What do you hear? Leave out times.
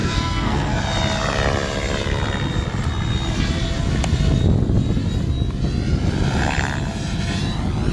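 Radio-controlled model helicopter flying manoeuvres at a distance, its rotor and motor whine sliding up and down in pitch over and over as it moves about the sky, over a steady low rumble.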